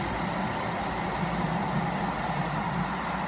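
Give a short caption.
Tyne and Wear Metrocars, an electric train, running away from an underground platform into the tunnel, its steady running noise slowly fading.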